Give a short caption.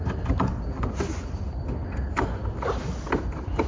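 Screwdriver working screws out of a steering wheel's metal bracket: scattered light clicks and small knocks of the tool, screws and wheel being handled.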